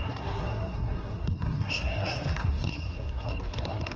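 A few sharp knocks of a table tennis ball off bat and table, as a rally ends, over steady crowd chatter; raised voices follow about halfway through.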